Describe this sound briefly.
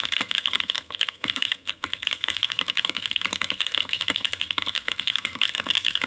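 Fast, continuous typing on a CKC Aksara 60 custom mechanical keyboard with lubed Pewter light-tactile switches, a top-mounted aluminium plate and GMK keycaps, keystrokes following one another in quick succession.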